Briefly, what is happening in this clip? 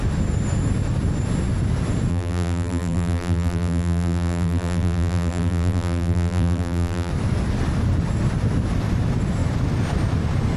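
Wind rushing over an outside-mounted microphone together with tyre and road noise from a car driving at speed: a loud, steady low rumble with a faint high-pitched whine above it.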